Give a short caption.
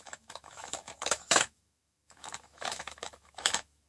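Close-up handling of lipstick tubes and caps: irregular bursts of small plastic clicks and rustles, with short pauses between them.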